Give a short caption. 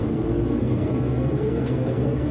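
Scania OmniCity city bus heard from inside the passenger cabin, its engine running steadily as the bus moves.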